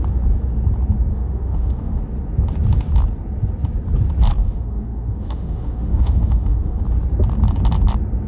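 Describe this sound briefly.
A car driving on a city street, heard from the moving car: steady low rumble of road and engine noise, with scattered light clicks and knocks.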